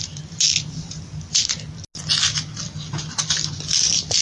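Small cardboard box of Nerds candy being handled and opened, with scattered short clicks and rustles. Near the end comes a steady rattling hiss as the tiny hard candies pour out.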